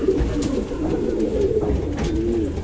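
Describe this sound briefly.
Homing pigeons cooing, a continuous run of low, rolling coos from a courting pair.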